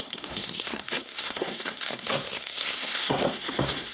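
Plastic shrink-wrap being pulled and crumpled off an iPad box: a dense, irregular run of crinkles and crackles with some tearing.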